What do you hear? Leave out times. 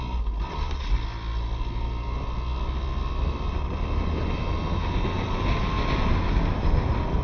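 Yamaha PW80's small two-stroke single-cylinder engine running under a rider on 40:1 premix with its oil injection bypassed, with wind rumbling on the bike-mounted camera's microphone.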